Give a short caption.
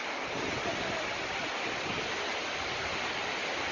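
Shirahige Falls pouring into the Biei River: a steady, even rush of falling water.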